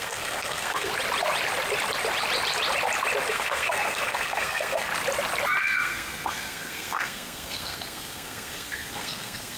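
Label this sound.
swimming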